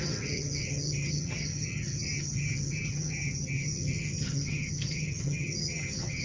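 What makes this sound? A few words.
cricket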